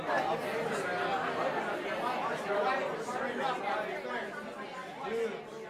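Many people talking at once: a steady crowd chatter in a large room, with no single voice standing out.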